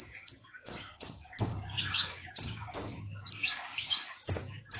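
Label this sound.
sunbird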